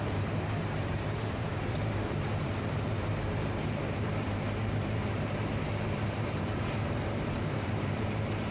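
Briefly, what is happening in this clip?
Steady low mechanical hum, like a motor or fan running, under a constant even hiss.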